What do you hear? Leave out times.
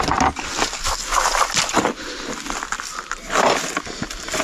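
Irregular clicks, knocks and rustling.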